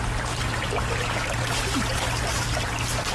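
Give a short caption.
Shallow creek water trickling steadily over stones.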